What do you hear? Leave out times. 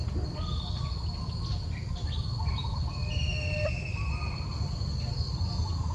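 Outdoor tropical forest ambience.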